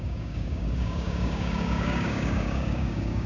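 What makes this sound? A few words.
motor vehicle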